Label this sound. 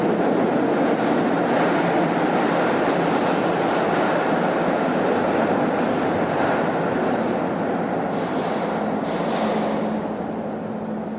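subway train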